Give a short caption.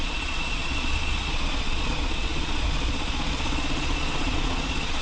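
Cordless drill running steadily as it bores into pine ceiling boards, with a steady high motor whine.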